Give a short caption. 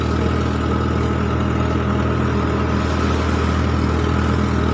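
Truck engine running while the truck drives along a road, a steady low engine note under road and wind noise.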